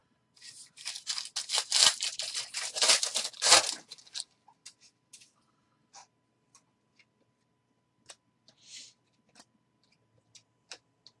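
Foil wrapper of a Panini Prizm football card pack being torn open and crinkled for about four seconds. After that come sparse soft clicks and slides as the cards are handled.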